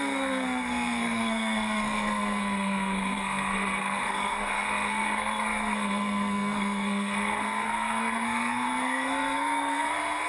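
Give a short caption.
2009 Honda CBR1000RR superbike's inline-four engine running hard, heard from on board.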